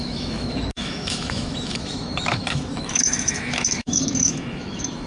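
Outdoor shoreline ambience: a steady low hum with faint high chirping. Through the middle come a few sharp clicks and rustles as fishing line and tackle are handled.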